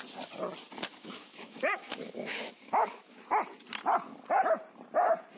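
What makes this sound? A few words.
dog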